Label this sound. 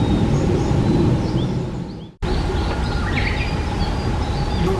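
varied tit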